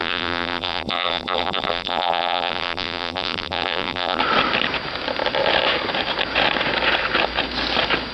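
A roll of turf being rolled by hand over bare soil: irregular scraping and rustling of grass, roots and earth, with short clicks, loudest in bursts about one to two and a half seconds in.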